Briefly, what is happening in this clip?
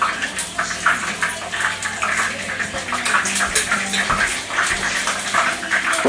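Tempura-battered chicken wings frying in a skillet of shallow oil: a steady sizzle dotted with frequent crackling pops.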